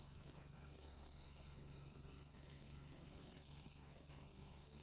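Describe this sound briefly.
Crickets chirping in a steady, continuous high trill, with fainter intermittent chirps of other insects over it and a faint low hum underneath.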